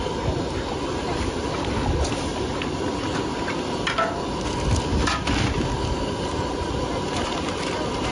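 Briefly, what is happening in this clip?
Gas wok burner running steadily under a steel wok, with a few scattered sharp clinks of a metal ladle against the wok as noodles are stirred.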